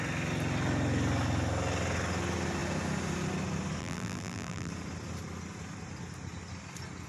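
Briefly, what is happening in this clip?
Indistinct voices over steady outdoor noise.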